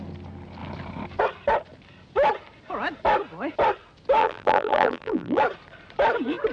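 Black-and-white collie barking over and over at a stranger, short, high barks coming two or three a second, starting about a second in.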